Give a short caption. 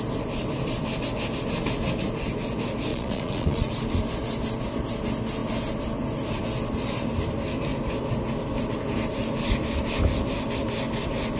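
Hand scrub brush scrubbing the grout lines of a ceramic tile wall in quick back-and-forth strokes.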